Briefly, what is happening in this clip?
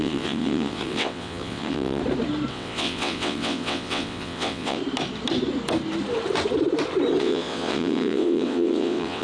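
Doves cooing over and over, with sharp clicks and clatter of split bamboo slats knocking together as they are woven into a lattice.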